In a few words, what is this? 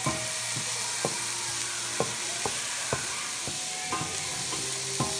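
frying food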